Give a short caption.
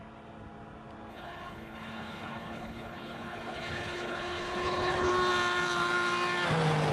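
Rally car engine at steady revs, growing louder as the car approaches.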